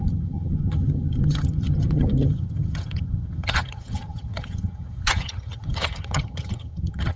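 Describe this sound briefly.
Footsteps on a stony, gravelly mountain path, many irregular scuffs and clicks of shoes on loose rock, over a low rumble of wind on the microphone.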